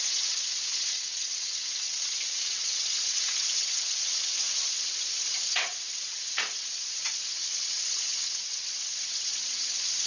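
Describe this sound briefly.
Breaded flounder fillets deep-frying in hot oil in a cast-iron skillet: a steady high sizzle with a few short clicks.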